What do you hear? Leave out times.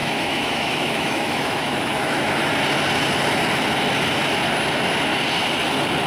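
Boeing 737-500's CFM56 turbofan engines running at idle.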